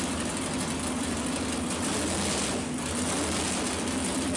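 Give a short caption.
The 427 V8 of a 1970 Chevy Nova drag car idling steadily and loud.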